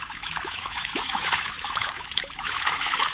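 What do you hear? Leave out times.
A crowd of catfish splashing and churning the water as they feed at the surface.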